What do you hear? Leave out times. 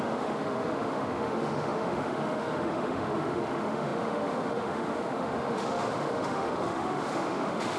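Steady rushing background noise with a low hum throughout.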